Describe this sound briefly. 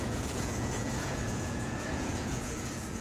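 Tram car running along its rails, heard from inside the passenger cabin: a loud, steady rumble and rattle of wheels on track, with a faint steady whine above it.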